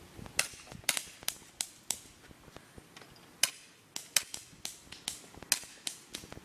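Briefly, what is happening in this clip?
Airsoft guns firing in a skirmish.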